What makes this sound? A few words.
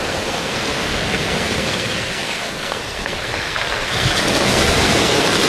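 surf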